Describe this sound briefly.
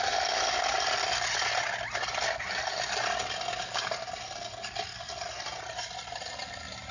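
Toy-grade Tyco RC Lightning McQueen car driving over concrete: its small electric gear motor and plastic wheels run steadily, louder when the car is close and fainter as it moves farther off.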